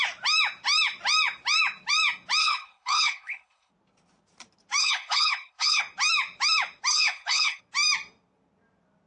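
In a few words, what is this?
bird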